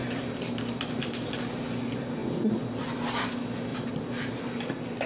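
Light clicks and scrapes of a plastic utensil scooping butter out of a small plastic butter cup and spreading it on a baked potato. A short scraping run comes a little after halfway, and a brief low "mm" comes just before it.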